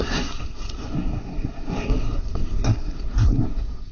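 Water sloshing and gurgling close to the microphone around a diver at the surface, with a sharp knock right at the start and a few smaller knocks later.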